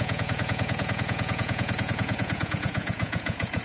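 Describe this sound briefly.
Ruggerini diesel engine of a Toselli loader running with a rapid, even chug.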